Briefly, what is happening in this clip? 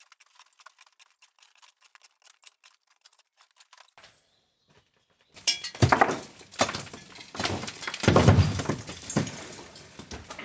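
Brick and masonry rubble clattering during demolition, with many hard knocks and clinks. It starts suddenly after a quiet stretch, with short lulls in between.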